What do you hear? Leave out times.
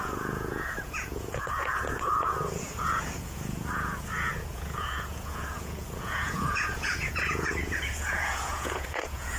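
Domestic cat purring close to the microphone, a rough sound in short repeated pulses.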